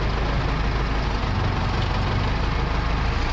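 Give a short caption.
Tractor engine running steadily, heard from inside the cab while the tractor moves to set its trailer back in place.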